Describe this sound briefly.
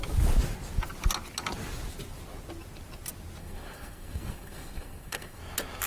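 Scattered metallic clinks and clicks of hand tools and a ratchet fitting and tightening a diesel fuel injector's hold-down bolt.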